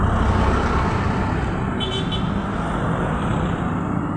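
Street traffic: cars and motorcycles running by, with a short high-pitched toot about two seconds in.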